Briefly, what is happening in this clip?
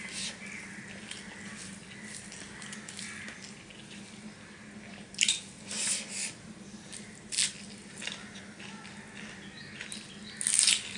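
Close-up wet eating sounds: fingers squishing rice and mashed taro leaves against a steel plate, with chewing and lip smacks.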